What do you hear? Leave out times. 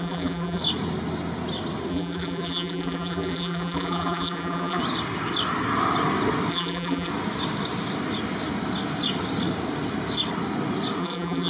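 Birds chirping.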